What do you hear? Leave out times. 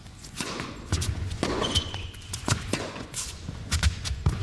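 A tennis rally on an indoor court.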